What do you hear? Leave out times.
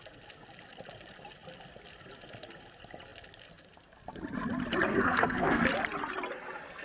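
Scuba diver's exhaled bubbles rushing out of the regulator underwater.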